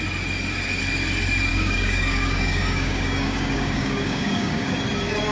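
Hull Trains Class 180 diesel multiple unit running slowly into the platform: a steady rumble of its engines and wheels on the rails, growing slightly louder, with a high steady squeal over it as it brakes to terminate.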